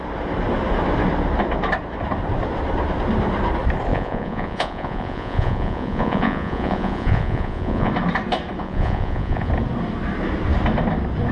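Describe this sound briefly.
Giovanola steel hypercoaster train rolling slowly over its steel track along the brake run into the station, wheels rumbling with scattered clanks and knocks.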